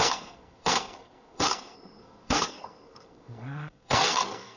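Duck hunters' shotguns firing in quick succession: about six sharp shots in four seconds, less than a second apart. The last two come close together and are the loudest.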